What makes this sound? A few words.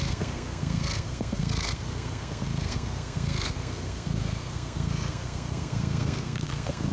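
cat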